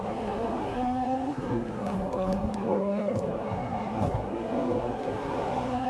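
A car engine revving: the pitch climbs, falls back about two seconds in, then climbs steadily again and drops near the end.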